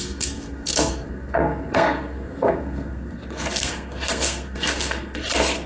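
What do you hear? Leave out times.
Kitchen knife slicing a carrot into half-moons on a bamboo cutting board. A few uneven cuts come first.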